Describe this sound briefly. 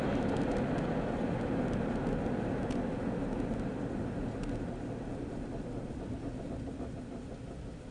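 Car road and engine noise heard from inside the cabin while driving, steady for most of the time.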